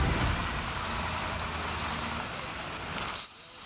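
KAMAZ dump truck's diesel engine running as the truck creeps forward at low speed, with a short sharp hiss of its air brakes about three and a half seconds in.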